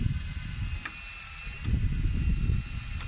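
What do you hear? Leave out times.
Wind buffeting the microphone, a gusty low rumble that swells and fades, with a couple of faint clicks.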